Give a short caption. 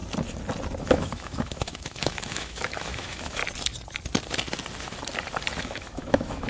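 Dried, reformed gym chalk paste crushed by hand in a bowl: a continuous crumbling crackle, dotted with many sharp snaps as the chalk chunks break apart.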